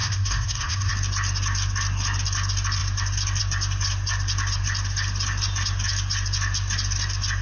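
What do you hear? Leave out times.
Impact sprinklers on a wheel line irrigation system spraying: a steady, dense, fast ticking with a hiss of water, faint, over a steady low hum.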